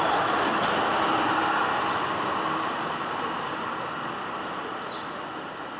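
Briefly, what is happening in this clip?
Tram passing close by.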